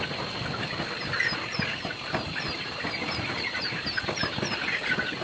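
A brood of chicks peeping continuously: many short, high, falling chirps overlapping, with light rustling and scratching around them.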